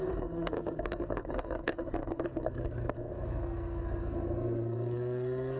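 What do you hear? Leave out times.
Exhaust of a Jaguar F-Type V8S's supercharged 5.0-litre V8 with its active exhaust baffles open, heard at the tailpipes while driving. Early on it revs up and down with a run of sharp cracks typical of pops on the overrun.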